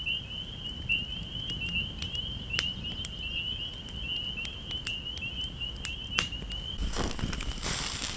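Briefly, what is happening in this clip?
Wood campfire crackling with sharp pops, over a steady high-pitched trill in the background.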